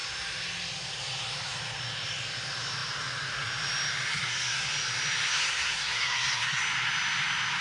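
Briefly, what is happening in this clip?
Bombardier Global 6000's twin Rolls-Royce BR700-series turbofan engines running at low power as the jet taxis and turns to line up on the runway: a steady jet hum.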